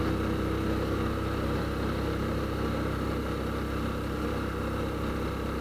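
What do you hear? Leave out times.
Motorcycle engine running as the bike rides along a street, heard from the rider's seat.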